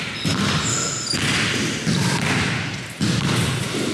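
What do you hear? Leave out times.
Basketball being dribbled on a hardwood gym floor.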